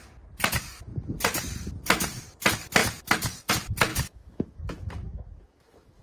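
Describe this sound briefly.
Pneumatic fastener gun firing about twenty shots into a wooden frame, fastening galvanized wire mesh.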